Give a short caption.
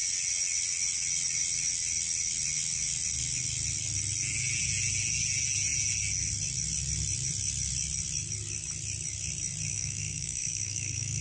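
Mavic Crossride rear hub freewheeling as the wheel spins: the freehub pawls click so fast that they make a steady high buzz.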